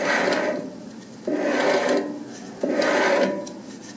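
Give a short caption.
Single-point lathe threading tool cutting an internal thread in a brass cap, with the lathe turned by hand.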